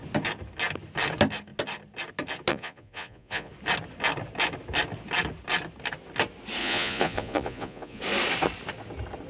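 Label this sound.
ratchet wrench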